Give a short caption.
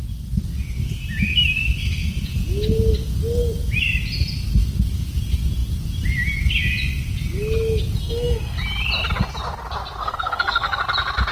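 Scattered bird chirps and a few short rising calls over a low rumble.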